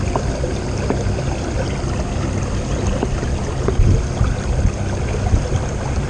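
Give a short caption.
Fishing kayak under way across open water: a steady low rush and hum of water along the hull.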